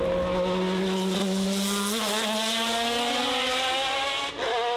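1999 BMW V12 LMR Le Mans prototype's naturally aspirated V12 under hard acceleration, its note climbing steadily in pitch as the car passes and pulls away. There is a quick upshift about four and a half seconds in, after which the pitch climbs again.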